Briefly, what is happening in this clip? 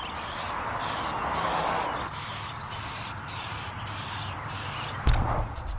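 Aerosol spray can of gray primer being shaken.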